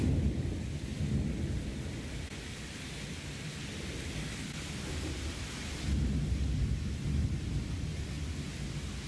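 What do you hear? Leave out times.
Heavy rain pouring steadily, with low rolls of thunder rumbling in several times.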